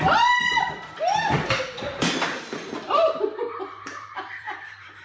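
People laughing and shrieking, with a single sharp thump about two seconds in as a woman is thrown off the back of a running treadmill onto the floor.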